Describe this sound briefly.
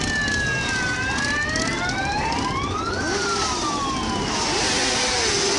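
Many motorcycle engines running and revving as a column of motorcycles rides slowly past, with a siren wailing up and down over them.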